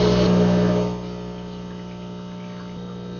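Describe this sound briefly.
Espresso machine pump running as a shot pulls into a glass measuring cup.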